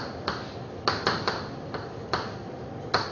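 Chalk striking a blackboard as words are written: a series of sharp, irregularly spaced clicks, a few a second, each with a brief ring.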